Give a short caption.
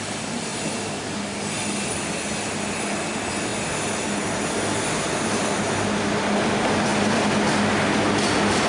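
Electric-locomotive-hauled passenger train pulling in alongside the platform.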